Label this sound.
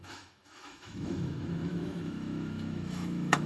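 motor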